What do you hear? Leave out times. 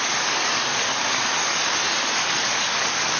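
Heavy rain falling steadily, with runoff pouring in streams off the edge of a corrugated roof and splashing below: an even, unbroken hiss.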